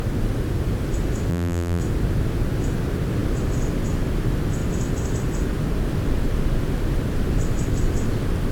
Green Ln, Malton, UK - pheasants leaving roost ...
pheasants leaving roost ... dpa 4060s in parabolic to MixPre3 ... bird calls from ... blackbird ... wren ... robin ... red-legged partridge ... crow ... redwing ... birds start leaving 12.25 ... ish ... much wind through trees ...
3 December 2020, 07:35